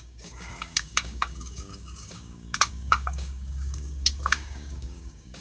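Sharp metallic clicks and scrapes from a small metal cup being handled, about a dozen irregular clinks, some ringing briefly, over a low steady hum.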